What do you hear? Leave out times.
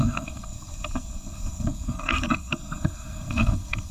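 Close handling noise of a rifle with a scope-mounted camera as it is moved off its aim.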